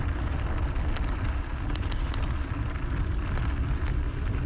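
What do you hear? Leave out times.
Wind rushing over the camera's microphone on a fast mountain-bike descent, over the steady crunch and hiss of knobby tyres rolling on loose gravel.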